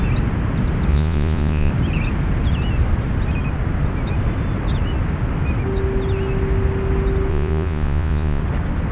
sounds of the bay in the early morning